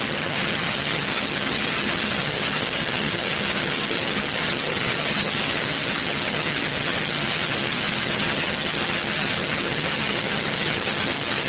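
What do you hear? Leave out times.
Small waterfall splashing down a rock face: a steady, even rush of falling water.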